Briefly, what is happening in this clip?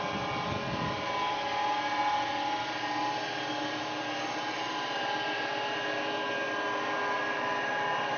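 STEHLE spindle moulder (wood shaper) starting up.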